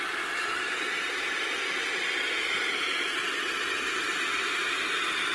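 Water from a garden hose spray nozzle pouring into an empty inflatable hot tub as it is being filled, a steady hiss.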